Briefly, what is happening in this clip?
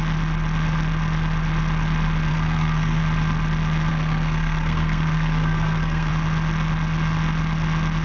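Ultralight floatplane's pusher engine and propeller running steadily in cruise flight: a constant, even drone with one strong low tone that does not change.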